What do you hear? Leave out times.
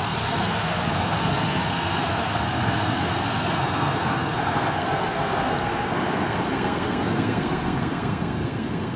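Boeing 737-500's CFM56 turbofan engines running at taxi power.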